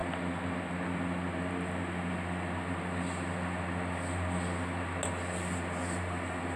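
Steady low hum of a room fan or appliance, with a single sharp click about five seconds in.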